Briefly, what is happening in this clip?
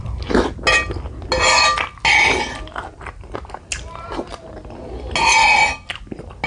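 Close-miked mukbang eating sounds: chewing and crunching a mouthful of lontong padang with gulai curry, in irregular bursts, with a spoon now and then scraping and clinking on the plate.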